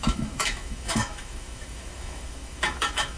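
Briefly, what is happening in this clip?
Scattered, irregular clicks and light knocks of hand tools, a clamp and a metal bar being handled at a workbench; no power tool runs.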